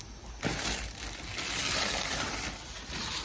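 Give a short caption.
Plastic protective film on a flexible solar panel crinkling and rustling in several bursts as the panel is handled and laid onto a car roof.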